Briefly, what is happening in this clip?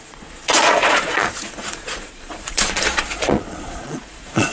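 Tools and bits being handled and packed into a fabric tool tote: rustling and clattering in two bursts, with a few sharp knocks and clicks between them.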